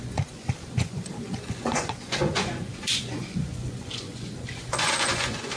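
Small metal nuts clicking and clinking as they are handled and stacked, a few separate sharp clicks, then a short clatter about five seconds in.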